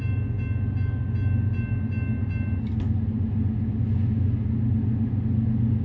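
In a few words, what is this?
crossing bell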